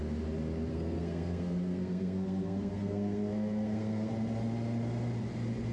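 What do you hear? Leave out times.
Suzuki GSX-R600 sport bike's inline-four engine under way inside a parking garage.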